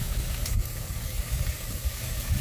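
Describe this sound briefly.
Marinated steak sizzling on a grill.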